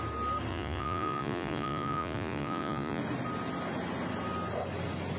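Back-up alarm on an earth-moving machine beeping six times at a steady pitch, a little faster than once a second, then stopping. The diesel engines of the heavy machinery run steadily underneath.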